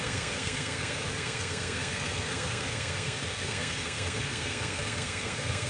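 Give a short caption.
Steady stovetop cooking noise: a pan of meat sauce simmering and a pan of spaghetti boiling.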